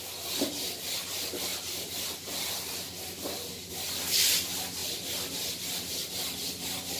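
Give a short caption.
Whiteboard duster rubbing marker off a whiteboard in quick, repeated back-and-forth strokes.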